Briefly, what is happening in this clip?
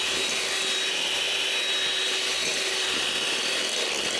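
Electric hand mixer running at a steady speed with a constant whine, its beaters whisking egg, oil and sugar cake batter in a glass bowl.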